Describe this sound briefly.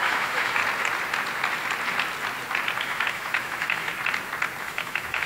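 Audience applauding.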